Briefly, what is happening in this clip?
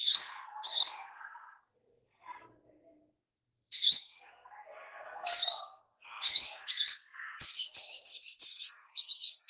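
Brown-throated sunbird (sogok ontong) calling.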